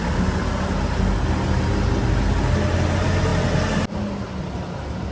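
Engine of a work vehicle idling with a steady low rumble. About four seconds in, the sound cuts off abruptly, leaving a quieter outdoor background.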